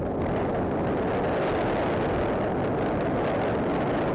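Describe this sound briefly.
Motorcycle engine running at low speed.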